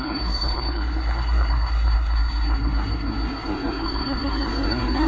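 Bus diesel engine idling steadily, heard from the driver's cab, with its newly fitted air compressor building up air pressure. A constant high-pitched tone sounds over the engine.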